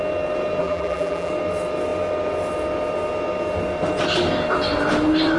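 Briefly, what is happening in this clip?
Otis elevator car running with a steady hum and a held whine.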